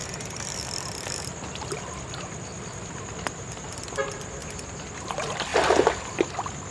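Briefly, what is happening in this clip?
Lakeshore background with a steady high insect-like hum and scattered clicks and knocks. After a cut, a slow wailing tone rises and falls several times, like a distant siren.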